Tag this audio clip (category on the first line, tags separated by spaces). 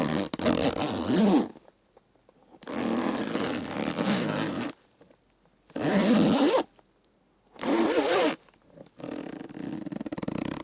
Sound effects > Objects / House appliances
bag clasp closure crack fastening fly suitcase whack zip zipper